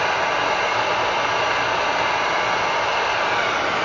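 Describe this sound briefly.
Electric heat gun running steadily, its fan blowing hot air to shrink heat-shrink tubing onto a tie-down hook.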